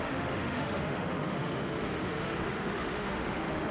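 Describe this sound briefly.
Airbus A380-841's four Rolls-Royce Trent 970 turbofans passing low on final approach: loud, steady jet noise, with a faint high whine that fades early.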